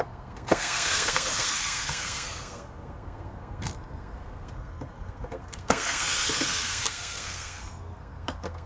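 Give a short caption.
Power drill-driver with a T20 Torx bit backing screws out of the plastic hose cover of a Hoover upright vacuum.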